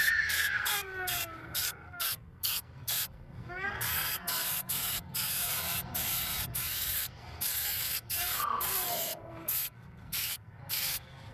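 Aerosol spray-paint can hissing in short bursts, about two or three a second, with longer sprays in the middle, as paint goes onto a steel wheel. A child whimpers in the background.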